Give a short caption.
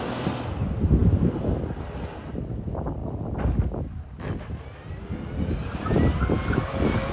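Suzuki SUV driven hard on dirt: engine and tyre noise.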